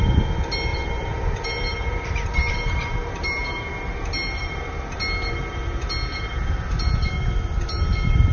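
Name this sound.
crossing bell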